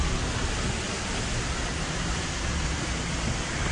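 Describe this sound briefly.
Hurricane Helene's eyewall wind and driving rain buffeting a truck, heard from inside the cab: a loud, steady rushing noise with a heavy low rumble, strong enough that the truck feels close to being blown over.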